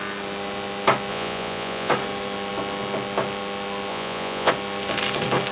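Steady electrical hum from a vacuum-tube RF torch discharge burning on the tip of a melting copper wire electrode. A few faint crackles and pops are scattered through the hum, most of them near the end.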